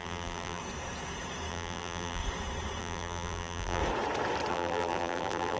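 Ramen broth boiling hard in a pot on a portable gas burner, a steady bubbling hiss with low rumble. It gets louder about three and a half seconds in.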